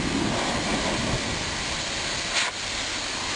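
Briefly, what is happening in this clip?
High-velocity pet blaster dryer running steadily with a loud rush of air.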